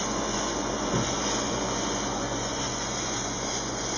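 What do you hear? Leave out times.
Automated welding station at work on a row of clamped steel parts: a steady hiss over a low hum.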